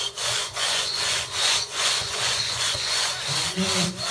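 Two-man crosscut saw being pulled back and forth through a log, a steady rasping cut in quick, even strokes.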